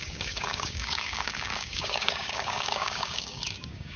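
Water poured in a stream into a metal kadai onto raw cauliflower florets, splashing and trickling. The pour stops near the end.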